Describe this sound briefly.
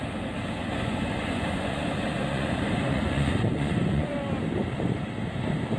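Upkar paddy thresher running steadily under load as rice straw is fed through it: a continuous dense mechanical noise from its threshing drum and blower.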